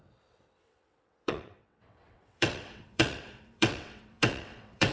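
Hammer blows on the steel front steering knuckle of a Toyota Altezza, driving the lower ball joint out of its seat. One sharp strike comes about one and a half seconds in, then five evenly paced strikes a little over half a second apart, each ringing briefly.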